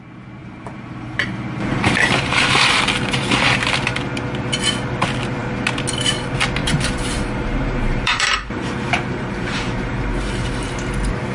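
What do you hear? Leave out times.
A metal fork clicking and scraping against a ceramic bowl while mashing banana.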